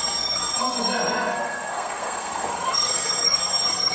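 A telephone ringing twice, a ring at the start and another about three seconds in, over the noise of voices.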